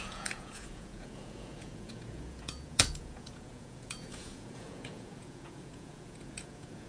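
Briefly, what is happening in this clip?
Scattered small clicks and taps of an airsoft pistol's parts being handled as a trigger pin is worked through the plastic frame and trigger return spring with a pick tool.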